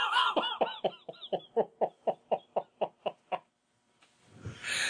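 A man laughing in a run of short pulses, about five a second, falling in pitch and fading out, then a noisy breath near the end.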